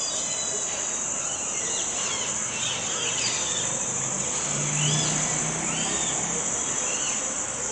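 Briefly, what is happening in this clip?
Steady high insect drone with scattered short bird chirps and whistles.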